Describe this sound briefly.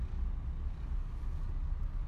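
Steady low rumbling noise that flickers throughout, with no distinct events.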